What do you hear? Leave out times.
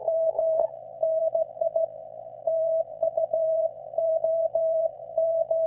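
Morse code on the 15-metre amateur band: a CW signal heard through a shortwave transceiver as a single-pitched beep keyed on and off in dots and dashes, over a narrow band of hiss and a faint low hum.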